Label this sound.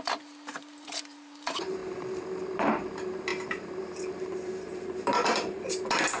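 hand plane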